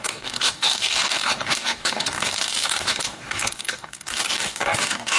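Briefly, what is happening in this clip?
Thin clear plastic blister packaging crinkling and crackling in irregular bursts as it is handled. There is a short lull.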